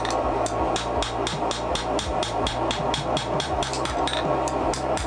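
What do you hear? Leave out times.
Hand hammer striking a red-hot rebar knife blade on an anvil, drawing out and shaping the hot steel.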